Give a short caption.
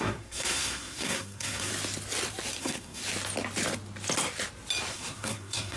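Hands cracking the hardened crust of a pink slime, a dense crackling.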